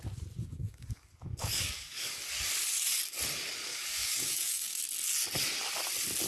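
Close rustling of a woven plastic grain sack and the loose threshed seed in it: a steady high hiss that sets in about one and a half seconds in and stops just before the end, with a few sharper crackles.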